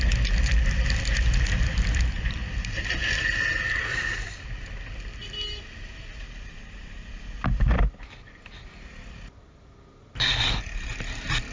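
Motorcycle ride on a rain-wet road heard from the rider's helmet camera: wind on the microphone and road and engine noise. A brief loud burst comes about seven and a half seconds in, then a short near-silent gap, then another loud burst about ten seconds in.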